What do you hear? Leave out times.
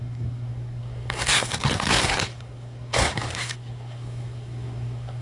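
Sheets of paper being handled and flipped: two bursts of crinkly rustling.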